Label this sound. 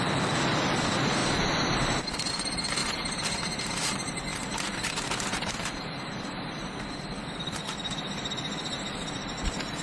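rain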